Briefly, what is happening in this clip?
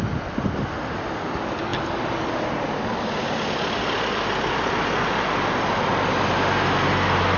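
Cessna Grand Caravan's turboprop engine and propeller at climb power after takeoff.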